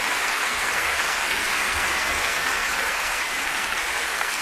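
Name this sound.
applause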